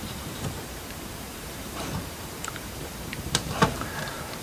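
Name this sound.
model kit parts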